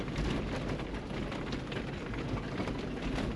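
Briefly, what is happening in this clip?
Inside the cab of a Toyota Surf driving on a rough dirt track: a steady low rumble of engine and tyres, with many short knocks and rattles from the bumpy ground.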